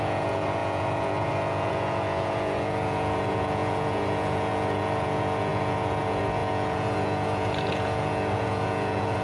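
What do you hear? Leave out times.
Bush Rapid 15 front-loading washing machine running its 800 rpm final spin programme: a steady motor whine made up of several even tones over the drum's rushing noise.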